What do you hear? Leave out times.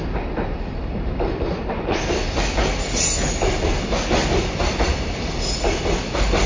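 A JR Freight container train pulling out, its container wagons rolling past with a steady clickety-clack of wheels over the rail joints.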